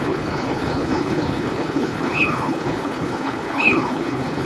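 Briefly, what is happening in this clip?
Kittens mewing.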